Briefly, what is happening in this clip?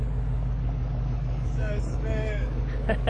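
Nissan GT-R R35's twin-turbo V6 idling steadily.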